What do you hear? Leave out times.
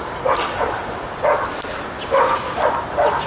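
A dog barking.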